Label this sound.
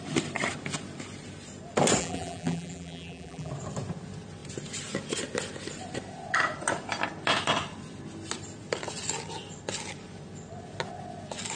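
kitchen utensils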